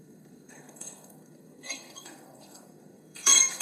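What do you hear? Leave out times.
Metal spoon and fork clinking against a ceramic plate while eating.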